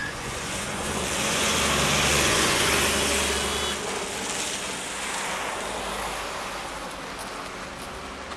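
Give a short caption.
Road traffic.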